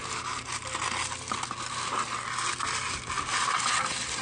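White wrapping being pulled and crumpled out of a small cardboard box, a continuous crinkling crackle with a few louder clicks near the end.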